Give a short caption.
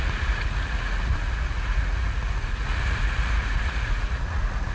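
Wind noise from the airflow of paraglider flight buffeting the camera microphone: a steady low rumble with a few sharper gusts, and a thin steady whistle above it.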